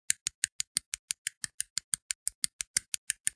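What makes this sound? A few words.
side cutters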